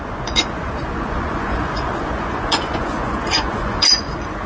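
Metal rings clinking as they are handled over a lathe bed: four light metallic clinks that ring briefly, the loudest about four seconds in, over a steady hiss.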